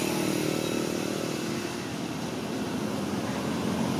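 An engine running steadily in the background, a low hum that weakens a little about halfway through.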